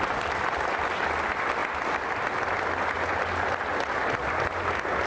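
Audience applauding: a dense, even clapping of many hands.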